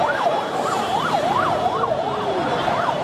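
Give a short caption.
Vehicle siren yelping.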